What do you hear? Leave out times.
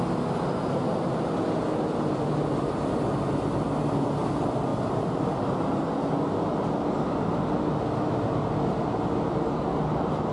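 Diesel freight locomotive in DB Cargo livery running under power as it hauls tank wagons past at low speed: a steady engine drone whose pitch drifts slightly, over the running noise of the wagons' wheels on the rails.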